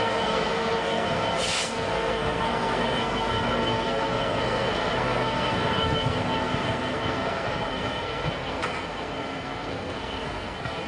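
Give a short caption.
GB Railfreight Class 66 diesel locomotive (EMD two-stroke V12) passing with a freight train.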